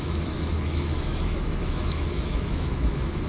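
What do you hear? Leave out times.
Steady rumble of a moving electric passenger train heard from inside the carriage.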